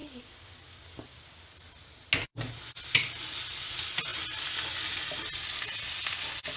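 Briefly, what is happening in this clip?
Kimchi stir-frying in sesame oil in a nonstick frying pan: steady sizzling, with a wooden spatula scraping and knocking against the pan.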